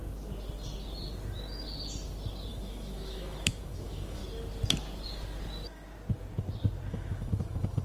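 Small birds chirping over a steady low hum, with two sharp clicks about three and a half and four and a half seconds in. Then the chirping fades and irregular low rumbling bumps on the microphone take over.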